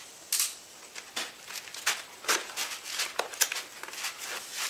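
Irregular rustling and short knocks as a paper-wrapped gas cylinder is handled, with a few footsteps on a concrete floor.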